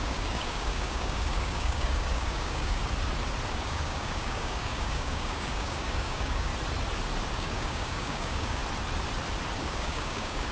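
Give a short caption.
Steady rain, an even hiss that does not rise and fall.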